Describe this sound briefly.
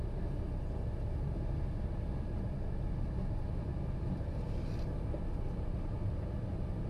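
Heavy truck's diesel engine running steadily at low speed, heard from inside the cab.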